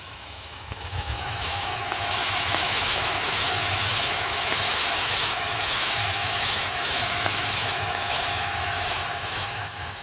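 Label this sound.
sprayer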